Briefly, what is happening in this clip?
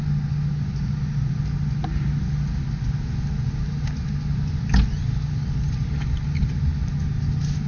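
A steady low machine hum over uneven low rumbling, with a few faint knocks.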